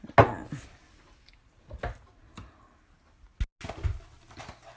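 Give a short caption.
Scattered knocks and clinks of kitchen things being handled on a counter.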